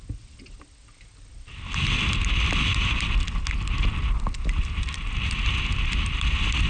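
Wind buffeting the microphone over choppy lake water, beginning suddenly about a second in, with a steady higher whine and scattered sharp clicks running along with it.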